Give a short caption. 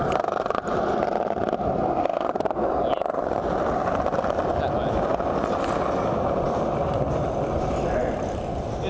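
Small hard skateboard-style wheels rolling over pavement, a loud continuous rumbling roar with no breaks.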